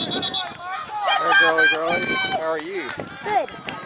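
Several high-pitched voices shouting and calling out on a youth football field, loudest in the middle. A steady high whistle-like tone trails off about half a second in.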